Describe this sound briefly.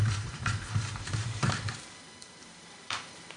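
Hands handling the plastic shell of a partly dismantled Hubsan Zino Pro drone and a small screwdriver.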